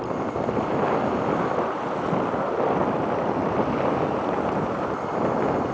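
Strong wind buffeting the microphone in a steady rush, over the wash of choppy water.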